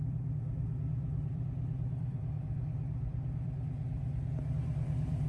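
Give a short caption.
1961 Ford Ranchero's engine idling steadily.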